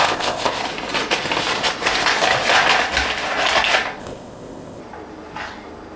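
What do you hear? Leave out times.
Kitchen handling during breakfast preparation.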